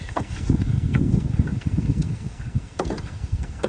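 Lake water splashing and lapping at the side of a small boat around hands holding a brook trout in the water, with a low rumble of wind on the microphone and a few small splashes.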